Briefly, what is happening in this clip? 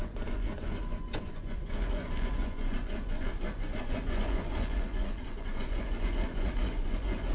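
Turbocharged 1988 Chevrolet Caprice engine idling steadily, heard from inside the cabin.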